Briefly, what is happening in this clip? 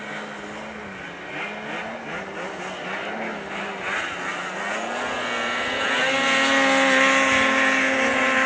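Yamaha Sidewinder M-TX turbo snowmobile engine working up a steep snow slope, heard from a distance.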